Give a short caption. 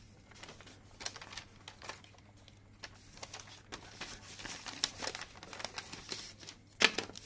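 A printed paper or plastic game mat and its plastic wrapping being unfolded and handled, crinkling and rustling, with a few sharp knocks against the table.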